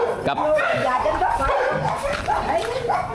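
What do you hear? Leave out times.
People talking, with an animal calling among the voices.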